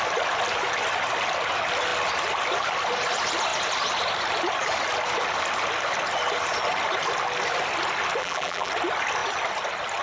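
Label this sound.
stream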